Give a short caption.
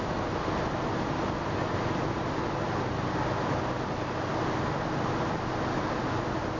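Sulzer Hydro Francis turbine unit running in its powerhouse.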